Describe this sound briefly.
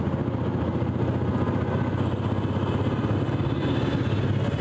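Royal Enfield motorcycle's engine running steadily on the move, heard from the rider's seat, with road and wind noise over it.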